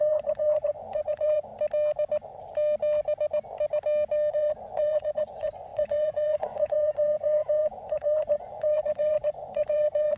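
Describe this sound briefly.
Morse code (CW) from a portable ham radio transceiver: a single mid-pitched beep keyed into dits and dahs throughout.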